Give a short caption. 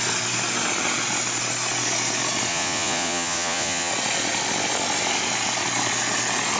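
Air-atomising GFRC spray gun hissing steadily as it sprays premix glass-fibre-reinforced concrete into a mold, with a steady low hum underneath.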